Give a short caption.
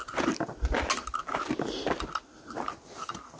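Footsteps crunching on a dry, rocky dirt trail, with uneven steps and small clicks of grit and twigs underfoot.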